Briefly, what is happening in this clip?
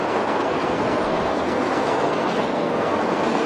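A long freight train rolling past, loud and steady: the cars' wheels running and clattering on the rails.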